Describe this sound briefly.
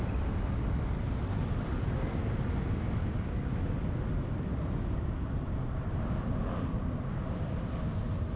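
Wind rushing over the microphone and road traffic noise while riding a bicycle along town streets.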